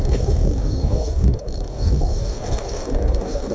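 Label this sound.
waves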